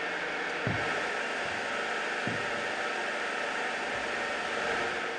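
Steady hiss and hum of workshop machinery, with two dull thumps about half a second in and again about two seconds in.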